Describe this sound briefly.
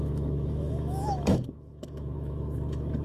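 Vehicle engine idling steadily, heard from inside the cab.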